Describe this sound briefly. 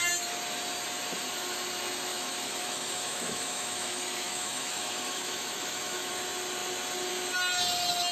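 A table-mounted router runs with a steady whine while its straight bit cuts box-joint slots in an oak workpiece.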